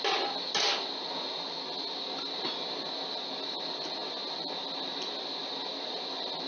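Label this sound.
hammer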